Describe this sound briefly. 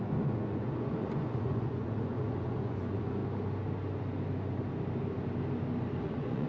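Toyota GR Yaris's turbocharged 1.6-litre three-cylinder engine running steadily at light load as the car slows at motorway speed, heard from inside the cabin with tyre and wind noise.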